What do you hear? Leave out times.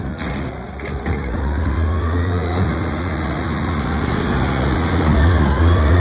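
Automated side-loader garbage truck running.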